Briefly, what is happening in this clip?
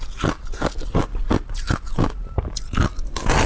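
Close-miked biting and chewing of crushed ice.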